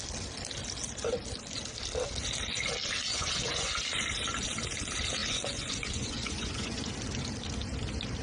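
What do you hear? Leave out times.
Water pouring and trickling.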